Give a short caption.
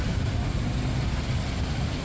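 City street traffic.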